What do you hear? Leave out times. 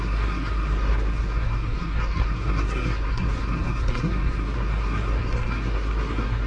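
Chenglong 375 truck running on the road, heard from inside the cab: a steady engine and road drone with a higher tonal hum.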